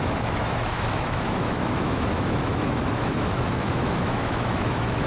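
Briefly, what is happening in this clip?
Steady rushing noise of a Cessna 210 Turbo Centurion in cruise flight: airflow buffeting a camera mounted outside under the wing, over the constant drone of the turbocharged engine and propeller.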